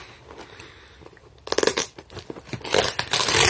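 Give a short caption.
Cardboard shipping box being torn open by hand: scattered light taps and rustles.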